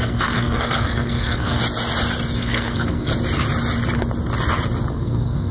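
Pumpkin leaves rustling and crackling unevenly as they are brushed and handled close to the microphone.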